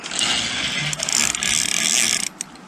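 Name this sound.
fishing reel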